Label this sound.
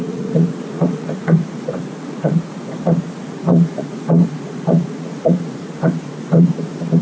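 fishing reel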